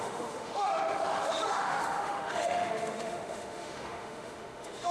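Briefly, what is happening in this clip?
Voices shouting and calling out in an echoing sports hall during a boxing bout, with occasional thuds.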